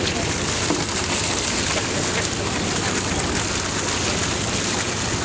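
Water splashing and churning against the side of a boat, a steady rushing noise with no let-up.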